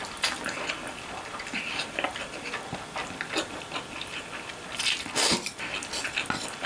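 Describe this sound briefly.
Close-miked eating of naengmyeon, Korean cold noodles in broth.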